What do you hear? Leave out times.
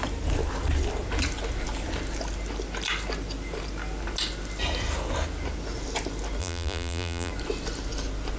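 Close-miked eating by hand: chewing and wet mouth clicks and smacks as rice and curry are eaten, with fingers working rice on a steel plate. Short sharp clicks come irregularly throughout.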